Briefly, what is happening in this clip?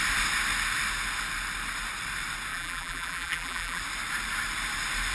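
Wind rushing over the camera microphone of a paraglider in flight, swelling and fading.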